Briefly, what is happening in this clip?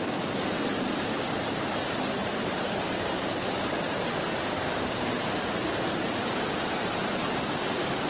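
White water of a rocky mountain stream rushing and cascading over boulders.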